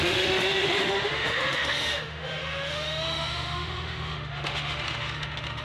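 Apollo Intensa Emozione's V12 revving hard as the car launches and accelerates away. Its note climbs, drops about two seconds in, then climbs again through the gears.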